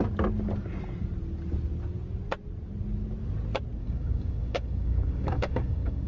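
Silicone dimples of a Dimple Digit fidget toy being pressed, giving sharp single pops at irregular intervals of about a second, over a steady low rumble inside a car.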